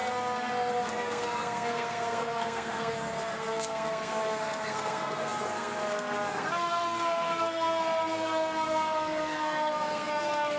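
Emergency vehicle siren sounding long held tones that sag slowly in pitch, jumping back up to a higher tone about six seconds in, over the chatter of a crowd.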